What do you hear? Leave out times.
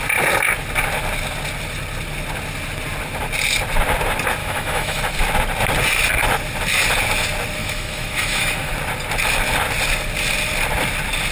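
Fishing trawler's engine running steadily on deck, with three bursts of knocking and clattering as the trawl net's cod-end is handled and emptied into a wooden sorting box.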